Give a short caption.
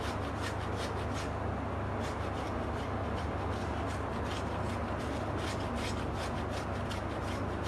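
A block of cheese grated on a small flat handheld metal grater.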